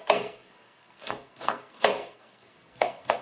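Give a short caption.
Kitchen knife chopping red onion and tomatoes on a plastic cutting board: quick runs of sharp taps of the blade against the board, broken by short pauses.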